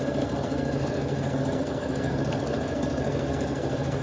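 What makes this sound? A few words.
sewing machine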